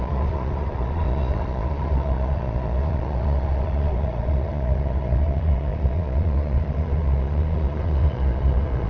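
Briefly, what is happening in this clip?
Freight train wagons rolling steadily across a railway bridge: a continuous, even rumble that carries on throughout.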